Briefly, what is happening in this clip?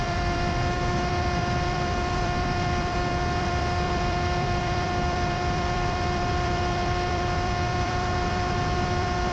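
Brushless electric motor and propeller of a Mini Drak flying wing running at steady cruise throttle, heard from on board: a steady hum with a stack of overtones over a rush of air.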